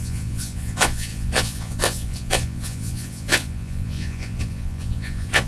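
Playing-card-stock oracle cards clicking as they are handled and laid down: six sharp separate clicks in the first six seconds, the loudest about two seconds in, over a faint steady hum.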